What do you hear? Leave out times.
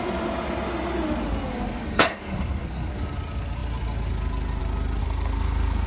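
Mitsubishi FGE15D forklift's engine running steadily.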